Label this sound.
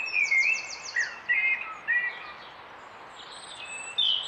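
songbird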